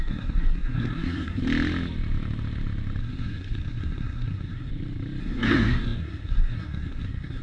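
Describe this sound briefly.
Off-road trail motorcycle engine running and revving up and down in repeated bursts while riding a rough trail.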